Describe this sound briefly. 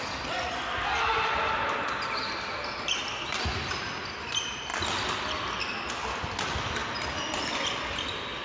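Doubles badminton in a large, echoing sports hall: rackets striking the shuttlecock in sharp cracks again and again, over a steady bed of indistinct voices from players on the other courts.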